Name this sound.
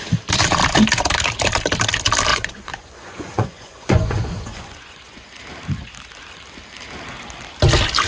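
pouring liquid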